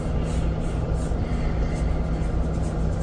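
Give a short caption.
Hands rubbing and scratching a dog's fur during a massage: faint, scratchy strokes repeating irregularly, over a steady low hum.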